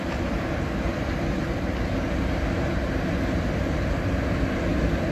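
Diesel engine of a long inland cargo barge passing on the river, a steady low drone.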